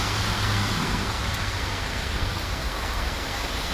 Ascolto il tuo cuore, città. I listen to your heart, city. Several chapters **SCROLL DOWN FOR ALL RECORDINGS** - “Posting postcards, day 1 of phase 3, at the time of covid19” Soundwalk
“Posting postcards, day 1 of phase 3, at the time of covid19” Soundwalk
Chapter CVIII of Ascolto il tuo cuore, città. I listen to your heart, city.
Monday, June 15th 2020. Walking to mailbox to post postcard, San Salvario district, Turin, ninety-seven days after (but day forty-three of Phase II and day thirty of Phase IIB and day twenty-four of Phase IIC and day 1st of Phase III) of emergency disposition due to the epidemic of COVID19.
Start at 8:19 p.m. end at 8:40 p.m. duration of recording 20’39”
As binaural recording is suggested headphones listening.
The entire path is associated with a synchronized GPS track recorded in the (kml, gpx, kmz) files downloadable here:
This is the first day and first recording of Phase III of the COVID-19 emergency outbreak.